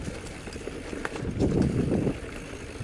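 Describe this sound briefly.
A Giant Trance E+ Pro 2 electric mountain bike being ridden over a dirt singletrack: tyres rolling and bumping over the ground, with scattered clicks and rattles from the bike.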